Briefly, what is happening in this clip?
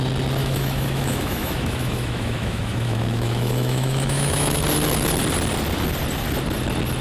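Motorcycle engine heard on board, its pitch climbing under acceleration and stepping back down at each gear change, several times over, with heavy wind rush on the microphone.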